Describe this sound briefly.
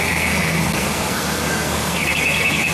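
Animal calls.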